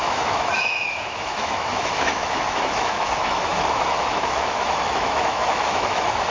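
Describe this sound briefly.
Container freight wagons of a JR Freight train rolling past with a steady clickety-clack of wheels over the rails.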